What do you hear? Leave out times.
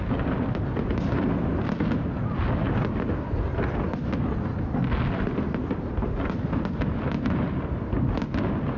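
Aerial fireworks display: a dense, continuous barrage of shell bursts and crackling.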